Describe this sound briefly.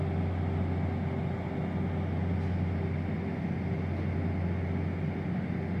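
A stopped passenger train idling at the platform, a steady low hum with a droning tone that holds unchanged throughout.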